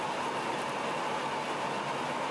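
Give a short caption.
Colchester Master 2500 metal lathe running steadily, its spindle turning a 4140 steel shaft while a threading insert cuts the thread, with a few faint ticks.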